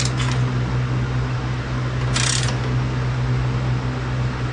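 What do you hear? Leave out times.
Socket wrench ratchet clicking on a Briggs & Stratton OHV engine's cylinder head bolt as the bolts are tightened in sequence.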